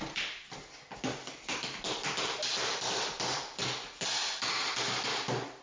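Rapid, uneven tapping: a string of sharp hits, several a second.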